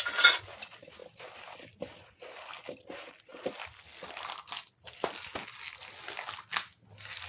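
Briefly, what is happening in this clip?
A hand squeezing and mixing wet chopped vegetables with flour in a metal kadai, making irregular squishing and rustling.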